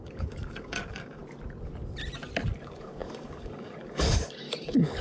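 Scattered small clicks and rustles of gloved hands handling a freshly caught fish, with a loud brief thump about four seconds in and, just after it, a short low sound that falls in pitch.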